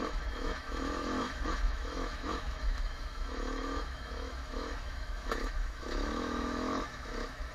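Beta 430 RR-S four-stroke single-cylinder dirt bike engine under riding load, the throttle opened and closed in short bursts, with longer pulls about three and a half and six and a half seconds in, over a steady low rumble.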